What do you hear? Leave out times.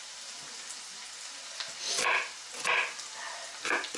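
Internal pork fat frying in a pan with a steady sizzle, spitting now and then.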